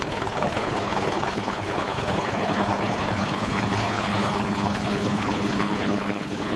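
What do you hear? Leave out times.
AH-1 Cobra attack helicopter with its rotor and engines running steadily: an even rotor beat over a broad engine rush.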